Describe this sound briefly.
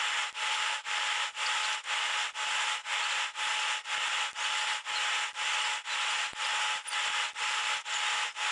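Airliner cabin noise in flight.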